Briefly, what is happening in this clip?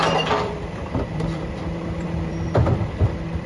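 Curbtender mini rear-loader garbage truck idling with a steady hum while its cart tipper dumps recycling carts into the rear hopper.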